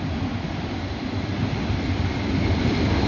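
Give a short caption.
Small waterfall splashing steadily onto rocks.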